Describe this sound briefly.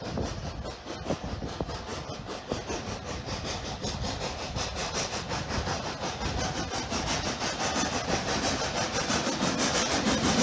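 FS Class 640 steam locomotive 640.003 working hard under steam, its exhaust beating in a fast, even chuff that grows louder as it approaches.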